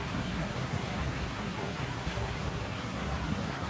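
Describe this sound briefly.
Steady rushing hiss of fountain jets splashing into a lake, with a crowd's voices faintly in the background.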